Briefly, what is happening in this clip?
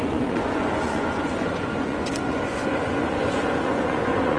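Steady low rumble of boat engines running, with a few faint clicks.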